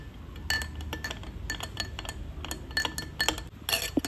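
Metal spoon stirring in a glass mug, clinking against the glass at an irregular rate of a few clinks a second.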